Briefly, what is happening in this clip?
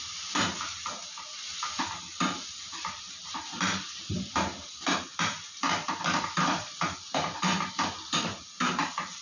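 A slotted spatula stirring and tossing broccoli florets in a non-stick frying pan: irregular scrapes and clacks against the pan, over a faint sizzle.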